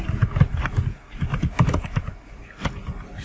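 Typing on a computer keyboard: a run of irregular, quick key clicks.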